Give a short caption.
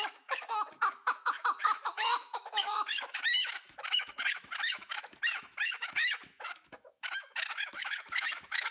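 Chukar partridge calling: a fast, continuous run of loud clucking notes.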